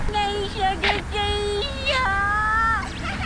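A high voice from the anime playing quietly in the background sings a short run of held notes that step up and down in pitch, ending on a higher held note about two and a half seconds in.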